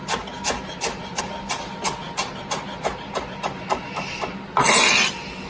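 Chef's knife chopping diced mango on a cutting board, about three quick chops a second. About four and a half seconds in comes a louder knock and a brief scrape as the blade is drawn flat across the board, gathering the cubes.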